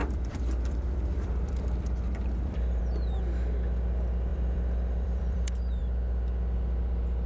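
Sportfishing boat's engine running steadily at idle, a low hum, with a sharp click about five and a half seconds in.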